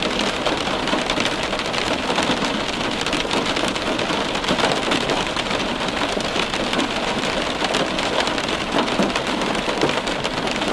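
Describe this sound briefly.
Steady rain falling, with many small drop ticks.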